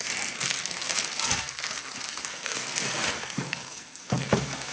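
Plastic poly mailer bag rustling and crinkling as a plastic-wrapped item is pulled out of it, with a few knocks near the end.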